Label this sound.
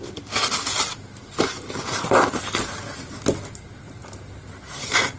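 paper handling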